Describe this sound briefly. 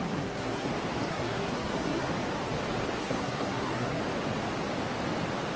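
Steady rush of fast-flowing river water.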